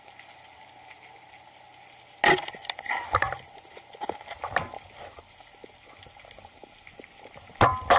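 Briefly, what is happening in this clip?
Underwater knocks and clicks of spearfishing gear.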